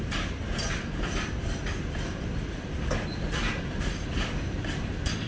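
Empty Indian Railways BCNHL covered bogie wagons rolling past: a steady low rumble with the wheels' irregular clickety-clack and clanking over the rail joints.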